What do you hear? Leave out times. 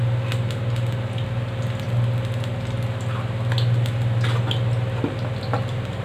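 Besan pakora batter deep-frying in hot oil in a steel kadhai.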